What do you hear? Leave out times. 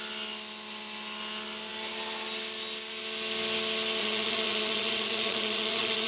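Circular saw of a UKM300 woodworking machine running steadily with a homemade box-joint jig.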